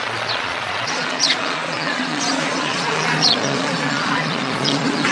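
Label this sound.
birds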